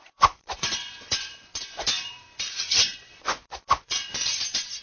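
A rapid, irregular run of about fifteen sharp clinking and crashing impacts with a bright ringing, like glass or metal being struck.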